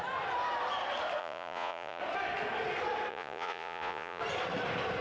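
Futsal match play in a large sports hall: the ball struck and bouncing on the wooden court, shoes squeaking, and players calling out, all with hall echo.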